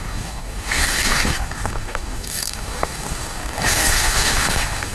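Spinning reel being cranked in short bursts of under a second while a hooked pike is played on a bent rod, with scattered small clicks and a steady low rumble of wind on the microphone.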